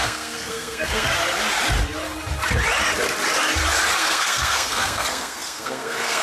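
Team Associated RC8.2e 1/8-scale electric buggy running on a plywood track: its motor whine and tyre noise surge and fade with the throttle, with several sharp thumps as the buggy hits and lands on the plywood ramps.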